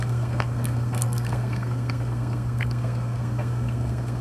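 A person chewing a mouthful of banana, with scattered small wet mouth clicks, over a steady low hum.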